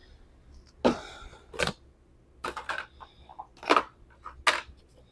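Plastic deli containers of potato wedges being handled and set down on a counter: about five light knocks and clacks spread over a few seconds.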